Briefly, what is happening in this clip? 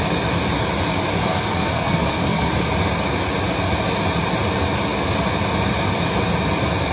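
Steady, loud hiss of broadband test noise played through a loudspeaker for an SPL measurement.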